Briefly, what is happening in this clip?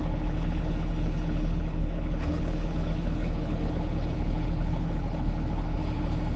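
John Deere 2032R compact tractor's three-cylinder diesel engine running steadily.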